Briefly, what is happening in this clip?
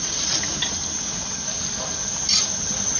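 Kitchen cooking sounds: a steady low hiss of a pan over a low gas flame with a few light clicks.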